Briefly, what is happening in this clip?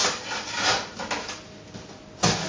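A cardboard box being cut and pulled open with a kitchen knife: irregular scrapes, rips and rustles of tape and cardboard, with sharp knocks scattered among them.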